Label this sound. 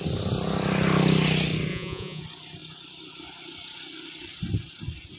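vehicle engine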